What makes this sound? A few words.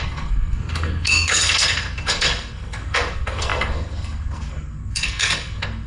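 wrench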